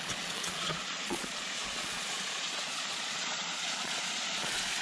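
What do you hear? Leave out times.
Steady rushing of a small waterfall pouring into a freshwater pool, with a few soft low thumps along the way.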